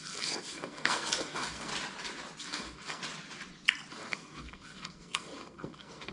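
Watermelon being bitten and chewed close to the microphone: irregular crunching with sharp clicks, the loudest about three and a half and five seconds in.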